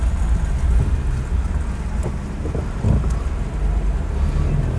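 Steady low rumble of outdoor background noise, with faint scattered small sounds above it.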